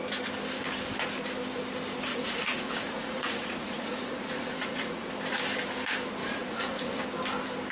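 A sheet of A4 paper crackling and rustling in scattered short crackles as it is pressed, folded and creased by hand, over a faint steady hum.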